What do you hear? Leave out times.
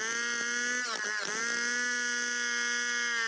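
Two-stroke Stihl chainsaw running at high revs while ripping lengthwise through a log in a freehand milling cut.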